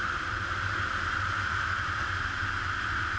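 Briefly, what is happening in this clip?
Steady wind rush and road noise on a motorcycle-mounted camera at speed, with a motorcycle engine's faint hum underneath whose pitch climbs slowly now and then.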